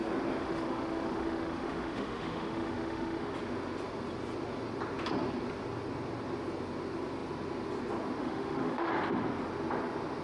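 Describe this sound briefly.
Axelson engine lathe's geared headstock running with a steady mechanical hum.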